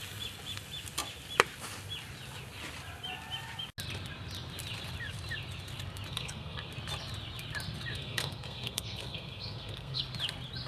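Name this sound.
birds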